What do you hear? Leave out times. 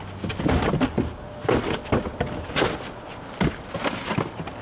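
Cardboard boxes being handled: flaps of a large shipping box rustling and scraping, with a run of knocks and thuds as smaller boxes inside are pulled out.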